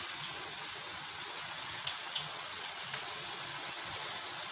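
Fish kola balls deep-frying in hot oil: a steady sizzle with a few faint pops.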